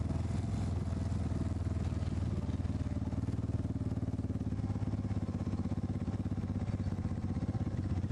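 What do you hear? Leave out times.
ATV engine running steadily under riding on a trail.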